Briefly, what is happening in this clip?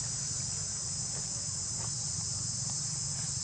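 Steady, high-pitched chorus of insects.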